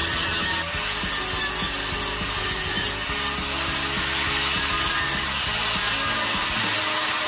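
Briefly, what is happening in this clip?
Angle grinder grinding steel on a vehicle's underside: a loud, steady scraping hiss over a high whine.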